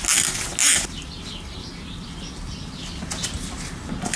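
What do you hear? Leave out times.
Hand tools working on a Briggs & Stratton 3 HP engine as it is being dismantled: scattered clicks of a socket ratchet and clinks of a wrench and metal parts.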